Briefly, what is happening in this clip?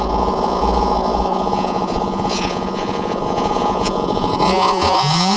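Two-stroke chainsaw revving up and down.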